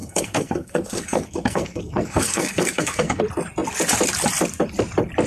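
Rapid, even knocking, about six knocks a second, on a small fishing boat.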